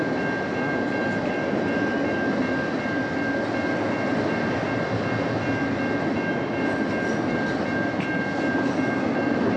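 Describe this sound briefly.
Freight train of autorack cars rolling steadily past, a continuous rumble of wheels on rail with a steady high-pitched tone held over it.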